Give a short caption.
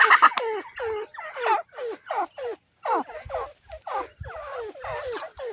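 A pair of grey francolins (teetar) calling.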